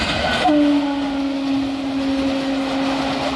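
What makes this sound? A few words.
train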